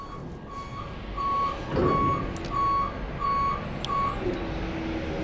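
Haulotte HS 15 E scissor lift's motion warning alarm beeping about twice a second, stopping about four seconds in. A machine hum then starts up and rises in pitch as the lift begins to move.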